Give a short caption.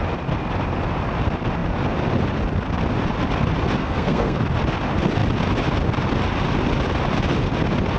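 Wind rushing over an SJ4000 action camera's microphone on a moving motorcycle: a loud, steady roar of wind and road noise that hides any engine tone.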